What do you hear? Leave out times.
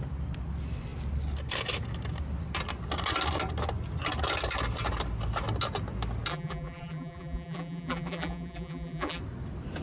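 Screwdriver and the small metal brackets and screws of saddlebag filler panels being handled and fitted: scattered metallic clicks, taps and rattles coming in clusters, over a low steady hum.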